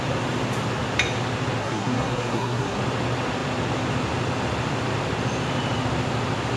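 Steady hum and hiss of commercial kitchen ventilation fans, with one light click about a second in.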